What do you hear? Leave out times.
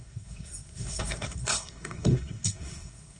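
Mosaic NBA trading cards being flipped through by hand, card sliding against card and being set down on a pile. It comes as a series of short rustles and flicks.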